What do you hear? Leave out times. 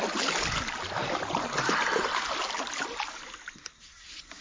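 Water splashing and sloshing.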